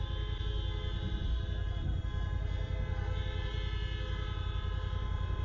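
Car horns sounding steadily in a traffic jam, held without a break, over the low rumble of traffic.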